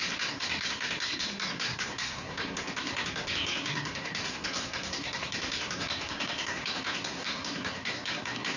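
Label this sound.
head massage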